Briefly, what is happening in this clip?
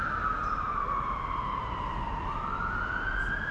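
Emergency vehicle siren on a slow wail.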